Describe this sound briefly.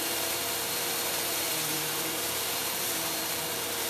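Bissell upright vacuum cleaner running steadily on carpet, a motor whine over a strong rush of air, pushed in slow passes to pick up spilled rice and grit.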